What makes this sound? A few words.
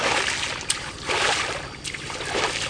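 water splash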